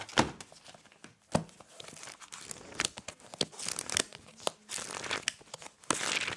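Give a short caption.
Plastic sheeting crinkling and rustling as it is handled, in a long run of irregular sharp crackles and clicks.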